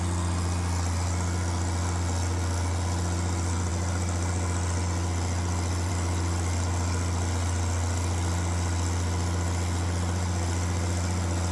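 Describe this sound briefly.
Vintage Case tractor engine running at a steady, even pace under load as it pulls a four-bottom moldboard plow.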